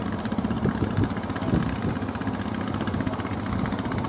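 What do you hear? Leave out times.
A small outrigger fishing boat's motor running steadily as the boat pushes out through breaking surf, with wind and surf noise underneath and a few low buffets late on.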